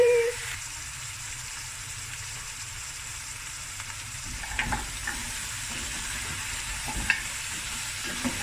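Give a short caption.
Beef bones, onions and garlic sizzling steadily as they fry and brown in oil in a stainless steel pot.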